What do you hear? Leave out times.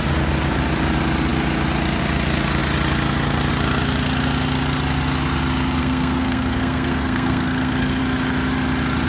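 Small engine on a pressure-washing cart running steadily under load, with the hiss of a rotary surface cleaner spraying onto wet concrete.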